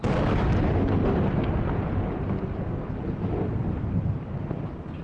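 Explosive demolition charges firing to implode a tall concrete smokestack: one sudden loud boom about a quarter second in, followed by a long rumble that slowly fades.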